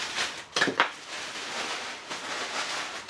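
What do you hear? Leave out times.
Rustling and crinkling of packaging as a new chainsaw is unpacked from its cardboard box, with a few sharp knocks and clicks of parts being handled.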